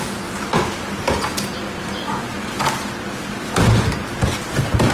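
Plastic laundry basket knocking on a tiled floor and against a chest of drawers as monkeys shove and climb on it: a few light knocks, then one loud thump about four seconds in as it tips against the drawers, followed by two more knocks.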